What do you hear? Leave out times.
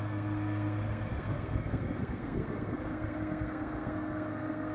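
Case 9040B crawler excavator working.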